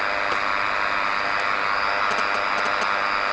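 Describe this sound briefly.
Degen DE1103 shortwave receiver in SSB mode playing band noise: steady static hiss laced with a dense buzz of many tones.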